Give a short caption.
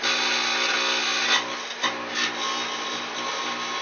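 Aluminium foil inside a glass jar arcing in a running microwave oven.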